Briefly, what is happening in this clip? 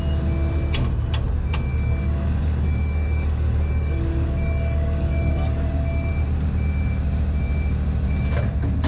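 Cat 304E2 mini excavator's diesel engine running steadily as the digging arm is worked, heard from inside the cab, with occasional knocks from the bucket in stony ground.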